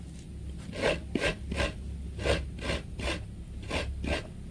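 A halved coconut scraped by hand against a coconut grater, shredding out its white meat: about eight scraping strokes starting about a second in, in runs of two or three with short pauses.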